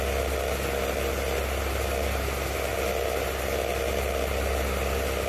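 A steady low mechanical hum, running evenly with no change.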